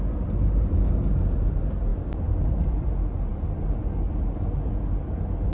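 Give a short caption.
Steady road noise heard from inside a moving car: a low, even tyre and engine rumble at cruising speed.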